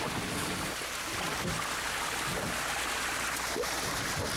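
Running water from a freshwater spring trickling out of a limestone bluff into the river: a steady rushing hiss.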